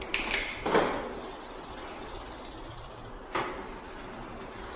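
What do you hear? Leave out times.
Mechanical ratchet clicking, with a heavy low rumble of wind on the microphone in the first moment and a few sharper knocks later on.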